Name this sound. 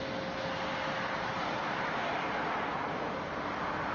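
asphalt paver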